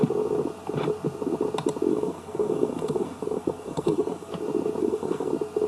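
A low, uneven rumbling noise in the background, with a few sharp clicks of a computer mouse and keyboard about one and a half seconds in and again around two and a half and four seconds in, as the serial number is entered and submitted.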